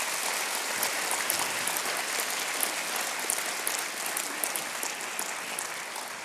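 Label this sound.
audience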